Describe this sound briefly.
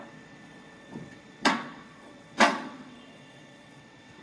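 Two-post hydraulic car lift rising under a separate hydraulic pump that runs steadily.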